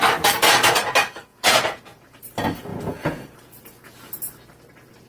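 Cookware and utensils clattering: a quick run of knocks and clinks for about two seconds, then three separate knocks, then quiet.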